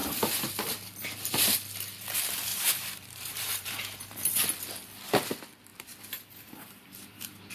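Plastic wrapping crinkling and cardboard shoeboxes being handled and shifted, with one sharp knock about five seconds in.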